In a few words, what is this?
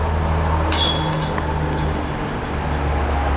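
basket chains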